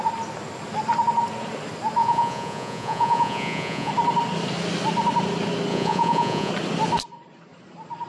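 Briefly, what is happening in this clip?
A bird calling over and over.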